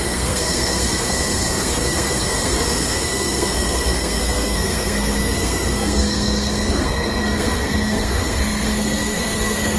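IPG LightWELD handheld fiber laser welder running a continuous-wave weld with wire feed around a stainless steel tube: a steady hiss with faint steady tones. A low hum joins about four and a half seconds in.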